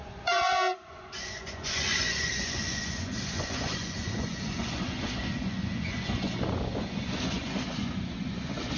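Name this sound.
freight train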